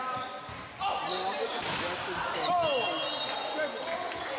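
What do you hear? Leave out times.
Indoor volleyball rally on a hardwood gym court: sneakers squeaking on the floor, sharp thumps of the ball being hit, and players calling out, all echoing in the hall.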